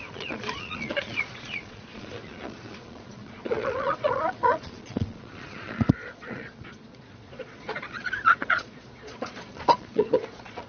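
Domestic chickens clucking in bursts of several short calls as they feed, some of the calls higher and thinner, with quieter stretches in between.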